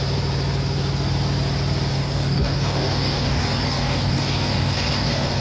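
Steady engine hum heard inside a Peterbilt 579 truck cab, with one short low thump about two and a half seconds in.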